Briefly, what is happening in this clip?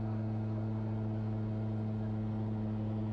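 Engine and pusher propeller of an Edra Super Petrel 100 amphibian, a Rotax 912 ULS flat-four, droning steadily in level cruise, heard inside the cockpit.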